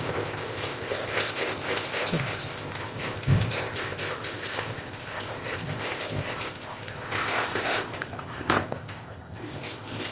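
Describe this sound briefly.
Dry cat-food kibble poured from a plastic bag into an empty metal milk tin, the pellets rattling and clicking against the tin, with the plastic bag rustling.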